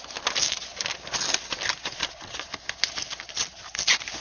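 Thin newsprint being torn by hand, a series of short, uneven rips and paper rustles.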